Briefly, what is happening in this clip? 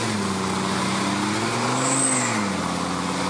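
A 4x4 off-road vehicle's engine revving up and down over and over, as the vehicle works through mud.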